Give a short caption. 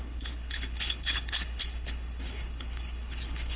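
Light metallic clicks and scraping as a brass inlet needle seat is threaded into a Farmall M carburetor's throttle body and turned in with a tool.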